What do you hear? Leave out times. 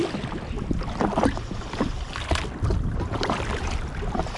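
Wind rumbling on the microphone and water slapping against the hull of a drifting jetski in a choppy sea.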